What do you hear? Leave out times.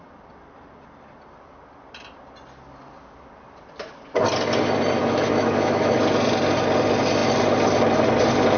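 Wood lathe running with a turning tool cutting into a spinning wooden disc, a dense scraping noise over the motor's steady hum, as the recess for the LED ring is trimmed to fit.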